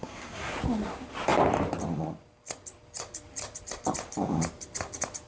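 Chunker shears snipping the hair on a Yorkshire terrier's face, a fast run of quick snips through the second half. Before that, the dog makes noisy vocal sounds.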